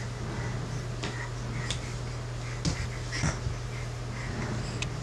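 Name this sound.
baby crawling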